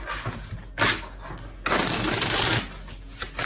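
Tarot cards being shuffled by hand: a sharp snap about half a second in, then a burst of rapid card flicking lasting about a second, and a few light taps near the end.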